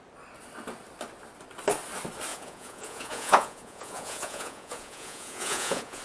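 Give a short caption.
Cardboard box being opened with a box cutter: sharp clicks and scrapes as the blade slits the packing tape.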